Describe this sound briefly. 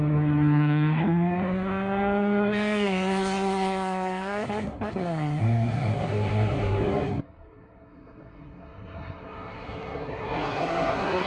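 BMW rally car engines at full throttle.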